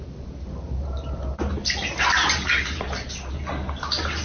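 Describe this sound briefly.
Bathwater sloshing and splashing in a plastic basin as a baby monkey is washed by hand, in irregular splashes.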